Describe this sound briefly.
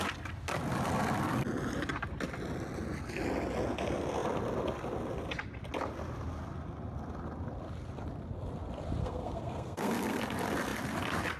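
Skateboard on rough asphalt: wheels rolling and the wooden board clacking sharply several times as tricks are popped and landed.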